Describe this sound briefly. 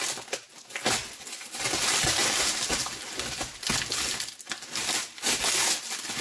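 Heavy packing-tape and plastic wrapping being torn and crumpled by hand off a parcel: irregular ripping and crinkling.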